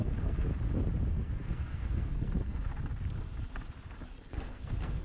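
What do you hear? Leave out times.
Wind buffeting a helmet-mounted camera's microphone as a mountain bike rolls fast down a dirt and gravel trail. Tyre rumble and many small rattles and knocks come from the bike over the rough ground.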